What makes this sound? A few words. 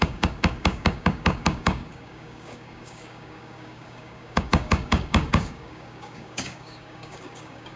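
spoon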